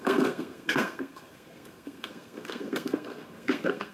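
Small plastic miniature toys clicking and clattering as they are handled and picked out of a hard plastic display tray: a few sharp clicks, the loudest about a second in, then softer light rattles.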